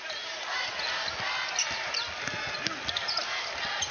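A basketball being dribbled on a hardwood court, with repeated short bounces, over arena crowd noise. Brief, high sneaker squeaks come from the players.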